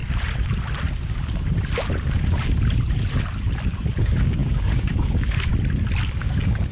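Wind buffeting the camera microphone in a steady low rumble, with small waves slapping irregularly against a kayak's hull.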